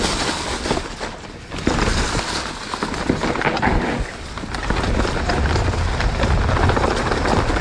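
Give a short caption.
Mountain bike ridden along a dry dirt trail: tyres rolling over dirt and leaf litter, with frequent knocks and rattles over bumps, and wind buffeting the microphone as a low rumble.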